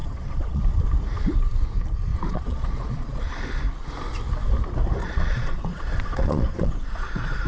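Wind on the microphone and water slapping against the hull of a boat, with one sharp knock about six and a half seconds in.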